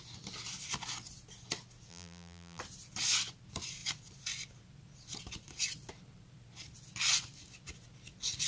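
Paper journaling cards rustling and sliding against one another as a small stack is handled and shuffled, in short faint swishes with a few light ticks.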